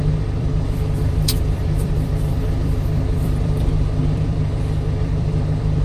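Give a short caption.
A small truck's engine idling while stopped, heard from inside the cab: a steady low hum with no change in pitch.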